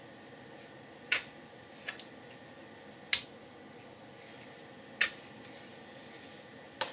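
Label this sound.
plastic latch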